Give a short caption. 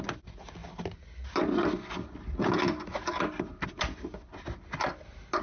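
Scattered sharp metallic clicks and rustling as a harness mounting bolt with washers is turned in by hand through floor carpet.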